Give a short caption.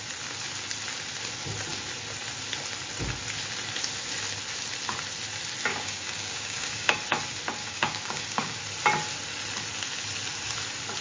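Kefta meatballs with diced onion and garlic sizzling steadily in olive oil in a non-stick sauté pan, browning. A wooden spatula makes scattered ticks and scrapes against the pan.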